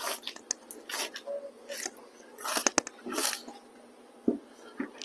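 Membrane being peeled by hand off a raw beef outside skirt steak: a run of short, soft, wet tearing sounds, with one sharp click about three seconds in.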